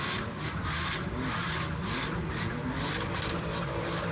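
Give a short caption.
Car doing a burnout on a street.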